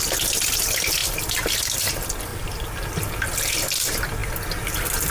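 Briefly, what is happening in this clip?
Kitchen tap running steadily into a sink, water splashing with many small irregular splashes and drips.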